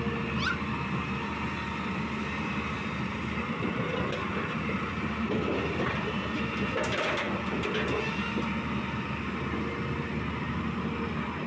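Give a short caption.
Hyundai crawler excavator's diesel engine running steadily under hydraulic load as it swings and dumps a bucket of broken old concrete.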